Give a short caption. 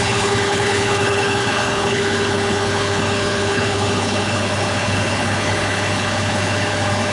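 Dahlih MCV-1450 vertical machining center's 50-taper spindle running steadily at its top speed of 6,000 RPM: a constant hum with a steady whine.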